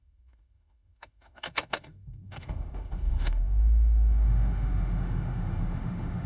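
A few clicks from the key in the ignition, then the 2007 Honda Civic's engine starts. It runs at a raised idle for a couple of seconds, then settles to a steady idle that is much more smooth now that the cylinder 2 misfire has been worked on.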